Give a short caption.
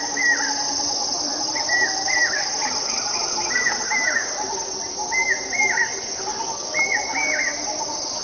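Steady high-pitched insect drone.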